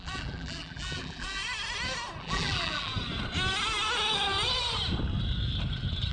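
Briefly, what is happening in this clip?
Novarossi .28 nitro engine of a 1/8-scale Losi 8ight XT truggy revving up and down in quick throttle blips.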